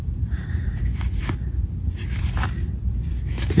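Paper baseball cards sliding against each other as they are shuffled through a stack in the hand: a handful of faint, brief scratchy swipes.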